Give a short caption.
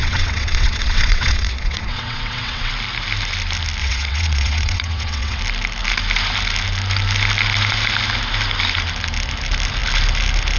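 Jeep Wrangler engine running as it drives on a snowy road, its note stepping up and down a few times, heard from a camera mounted outside the Jeep under a steady rush of wind and blowing snow, with a few sharp ticks.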